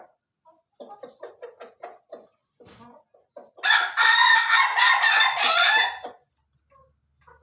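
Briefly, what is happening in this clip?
Chickens clucking in quick runs of short notes.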